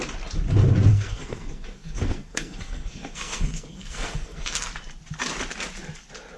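Irregular crunching, scraping and knocking of footsteps and movement over rubble and debris, with a stronger low thump about a second in.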